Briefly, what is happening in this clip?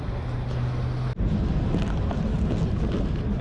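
City street noise: traffic and wind on the microphone. A low steady hum is heard for a moment.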